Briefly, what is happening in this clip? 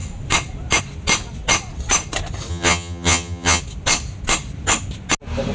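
Hand hammer striking a red-hot knife blade on a steel anvil block.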